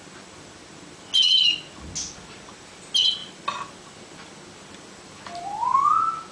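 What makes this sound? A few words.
canary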